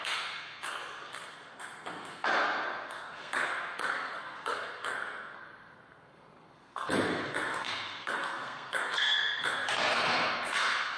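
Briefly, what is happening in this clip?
Table tennis rallies.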